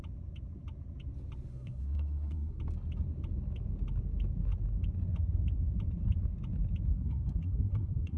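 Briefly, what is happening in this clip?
A car's turn signal ticking steadily in the cabin over the low hum of the idling car.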